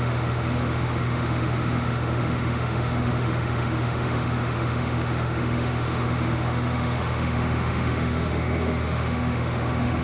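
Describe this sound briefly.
Swaraj tractor's diesel engine running steadily at constant speed, very loud.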